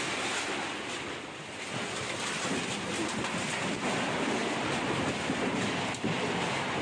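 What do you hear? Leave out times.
Windy rainstorm.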